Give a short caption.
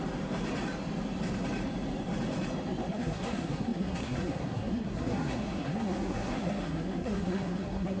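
Freight cars of a manifest train rolling steadily past at a grade crossing, their steel wheels clicking again and again over the rail joints.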